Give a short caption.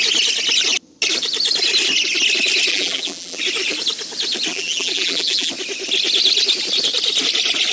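Black stork nestlings calling almost without pause.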